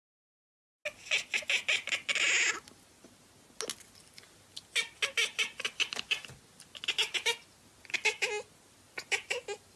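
Cat chattering at the window in several bursts of rapid chirps and clicks, starting about half a second in.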